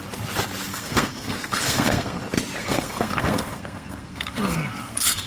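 Rustling and flapping of a camping cot's heavy Oxford cloth bed as it is unfolded and spread out by hand, with scattered light handling knocks.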